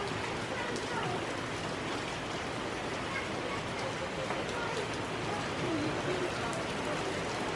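Heavy rain mixed with hail pelting a wet paved path: a steady, dense hiss with scattered sharper ticks.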